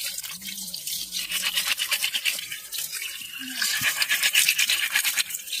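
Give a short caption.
Wet hands rubbing and rinsing bunches of chive roots under a thin stream of running water, with scratchy scrubbing and splashing that comes in irregular bursts.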